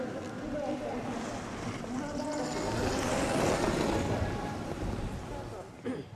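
Ski edges scraping and hissing on snow as a giant slalom racer carves turns past, swelling to its loudest about three and a half seconds in, then fading.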